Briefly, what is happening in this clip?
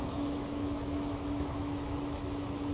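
Jet airliner engines running steadily at low taxi power across the airfield: an even rumble with a steady low hum.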